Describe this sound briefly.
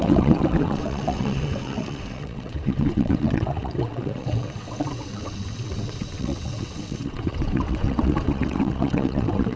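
Scuba diver breathing through a regulator underwater: a short hissing inhale.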